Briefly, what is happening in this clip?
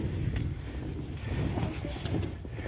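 Barn fire burning, with scattered sharp crackles and pops over a steady low rumble and hiss on the phone microphone.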